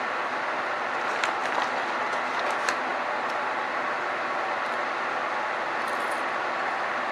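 Steady, even hiss of background noise, with a few faint clicks between about one and two and a half seconds in.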